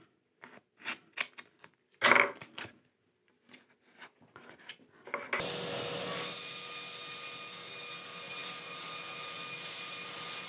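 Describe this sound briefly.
A few short tearing and rubbing sounds of masking tape being handled on wooden boards.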